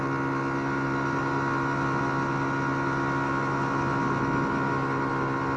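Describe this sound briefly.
A 50cc motorcycle engine running at a constant speed while riding: a steady, unchanging drone of one pitch.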